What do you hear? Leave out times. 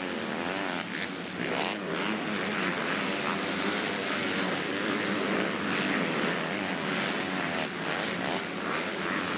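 Several motocross bikes racing, their engines revving hard in overlapping waves that rise and fall in pitch as the riders pass and take the jump.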